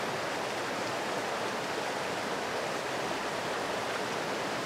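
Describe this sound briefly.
Steady rushing of a small mountain creek flowing over rocks.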